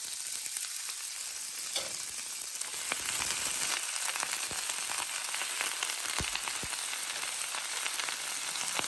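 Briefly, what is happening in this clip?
Minced garlic frying in hot oil in a frying pan: a light hiss with a run of sharp crackles and pops.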